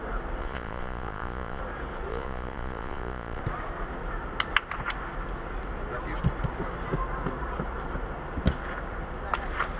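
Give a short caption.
Indoor five-a-side football in a large echoing hall: players' distant shouts and calls over a steady background hum.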